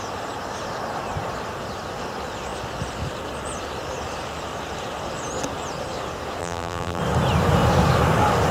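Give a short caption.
A large flock of common starlings calling, many short high chirps and chatters over a steady rushing background.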